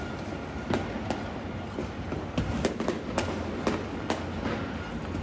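Citywide New Year fireworks and firecrackers going off in the distance: a steady rumble of overlapping blasts with sharp cracks scattered through it, coming thickest about two and a half to four and a half seconds in.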